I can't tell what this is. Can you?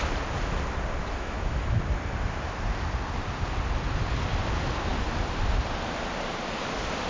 Waves at the beach
Recorded at the beach with some wind. Used a deadcat + H1